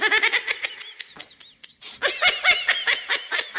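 A woman laughing hard in two bouts of rapid, high-pitched laughs, the first starting about a third of half a second in and the second about two seconds in.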